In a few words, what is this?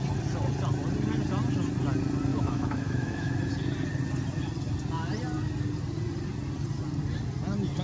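engine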